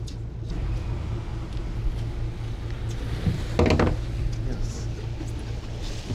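Fishing boat's engine running with a steady low hum, and a brief loud knock about four seconds in.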